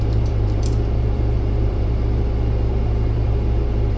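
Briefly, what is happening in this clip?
Hand crimping pliers clicking and snipping a few times on copper speaker wire.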